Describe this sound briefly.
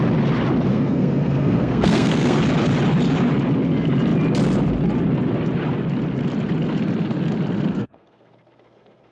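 Movie sound of a burning train wreck: a loud, dense roar of fire and explosions.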